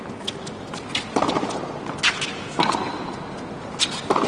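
Tennis balls struck by rackets in a baseline rally: sharp pops roughly every second and a half, with fainter knocks in between.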